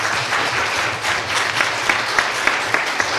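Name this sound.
applause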